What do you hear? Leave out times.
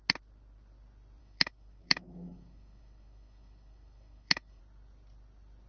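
Computer mouse button clicking: about ten sharp single clicks at irregular intervals, some close together, over a faint steady low hum.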